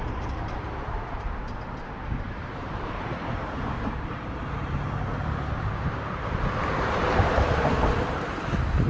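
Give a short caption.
Wind buffeting the microphone with a steady low road rumble as the camera moves along the street.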